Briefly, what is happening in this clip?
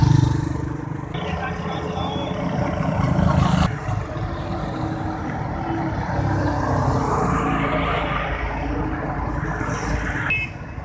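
Roadside traffic noise.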